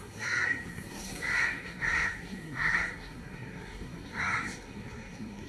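A bird calling: five short calls, the last after a longer gap.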